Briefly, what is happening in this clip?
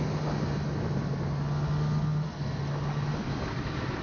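Snowmobile engine running while riding through deep powder, its pitch shifting up and down with the throttle.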